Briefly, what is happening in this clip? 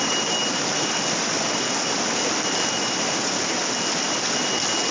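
Mountain stream rushing steadily over rocks, with a thin steady high tone that comes and goes.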